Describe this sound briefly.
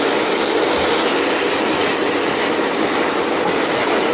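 Eggplant curry sizzling in a frying pan as it is stirred, with occasional sharp clicks of the spatula against the pan.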